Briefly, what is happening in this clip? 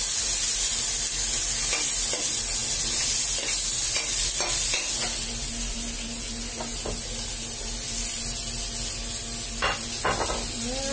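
Beef adobo sizzling as it fries in an aluminium wok, with a metal spatula scraping and knocking against the pan as it stirs.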